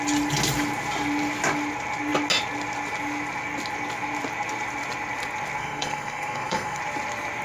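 Wooden spatula stirring thick chicken lomi noodle soup in a metal pan, with a few sharp knocks of the spatula against the pan, the loudest about two seconds in, over the steady sound of the simmering broth.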